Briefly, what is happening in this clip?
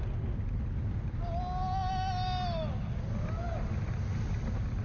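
Steel launched roller coaster train running at speed, with a steady loud roar of wind and track rumble.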